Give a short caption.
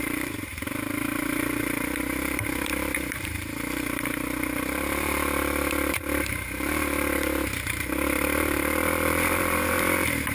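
Quad (ATV) engine running and revving up and down while riding a rough, wet trail.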